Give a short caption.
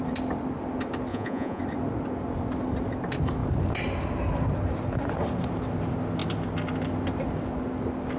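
Scattered light metallic clicks and ticks from a wrench working an engine RPM sensor as it is threaded slowly down toward the flywheel.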